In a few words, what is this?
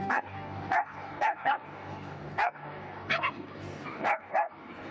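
dog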